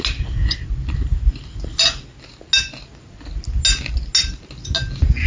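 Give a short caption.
Spoons clinking against glass plates during a meal.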